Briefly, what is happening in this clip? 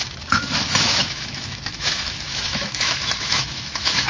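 Clear plastic packaging bag rustling and crinkling as a wire bird feeder is unwrapped by hand.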